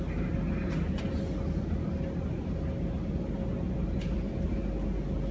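Steady low rumble of a large hall's room noise, with a faint constant hum and a few soft clicks.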